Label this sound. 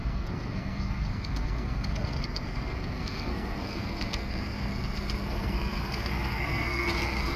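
outdoor ambience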